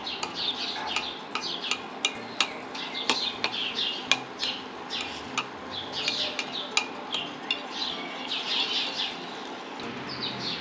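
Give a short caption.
A utensil scraping and clicking against a frying pan in quick, repeated strokes as eggs with parsley are stirred in butter.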